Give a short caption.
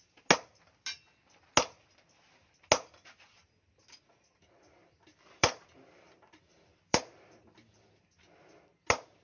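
A hand hammer strikes a steel punch held in tongs, stamping decorative marks into a steel axe head on an anvil.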